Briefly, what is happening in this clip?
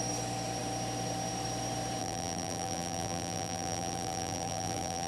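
CNC router running steadily: a constant high-pitched spindle whine over an even machine hum, unchanging throughout.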